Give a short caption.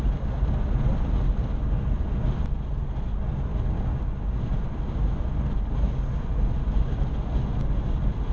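Steady low rumble of a car's engine and tyres at highway cruising speed, heard from inside the cabin.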